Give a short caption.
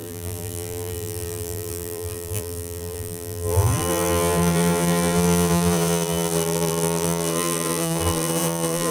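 Gas-powered ice auger engine idling.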